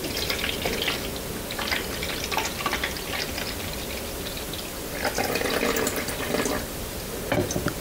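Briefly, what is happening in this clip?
Water poured from a glass carafe into the plastic reservoir of a Mr. Coffee BL110 coffee maker: a faint trickling and splashing.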